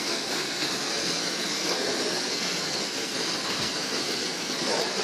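Steady, loud rushing noise of commercial kitchen equipment, with a strong hiss over a lower roar and no change throughout.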